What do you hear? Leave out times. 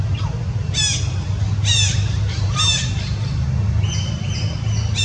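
A series of about seven short, high-pitched squawking calls, each sweeping down in pitch, the last two longer and sliding further down, over a steady low rumble.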